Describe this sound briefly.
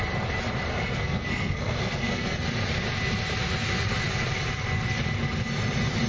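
Freight train of covered sliding-wall wagons rolling past close by: a loud, steady rumble of wheels on rails with a thin steady high tone running through it.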